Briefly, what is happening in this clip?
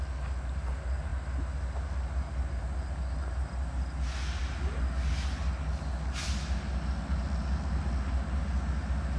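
Union Pacific diesel locomotives approaching slowly at the head of a freight train, a steady low engine rumble that grows slightly louder as they near.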